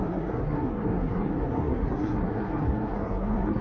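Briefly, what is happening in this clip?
Steady cabin noise of a jet airliner in cruise: an even rush of engine and airflow noise, strongest in the low range, with a few faint high ticks.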